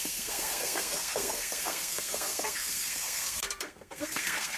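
Kitchen tap running into a stainless steel sink while vegetables are rinsed in a plastic tub. The rush of water cuts off about three and a half seconds in, leaving light knocks and splashes.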